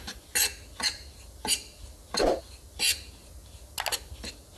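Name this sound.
fork and bowl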